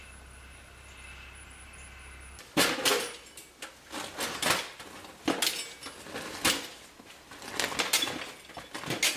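Irregular clattering knocks and scrapes of things being handled on a metal garden cart, starting suddenly about two and a half seconds in, after a steady low hum.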